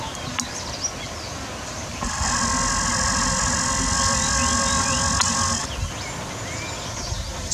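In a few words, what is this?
small motor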